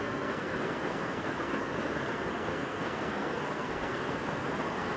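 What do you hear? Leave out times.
Steady rush of water from a Himalayan mountain stream cascading down the slopes, an even noise without changes.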